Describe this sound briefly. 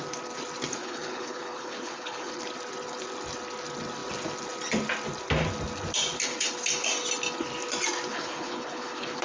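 A metal spoon stirring and scraping chicken karahi gravy in a steel pan.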